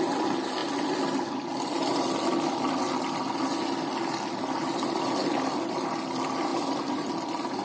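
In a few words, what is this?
electric stirrer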